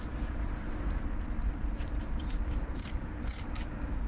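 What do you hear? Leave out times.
A knife cutting a fillet off a skinned triggerfish on a wooden board: scattered small scratching clicks as the blade works along the bones, over a steady low hum.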